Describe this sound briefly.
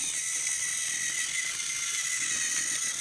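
Battery-powered toy train's small electric motor and gears whining steadily as it runs along flexible plastic track.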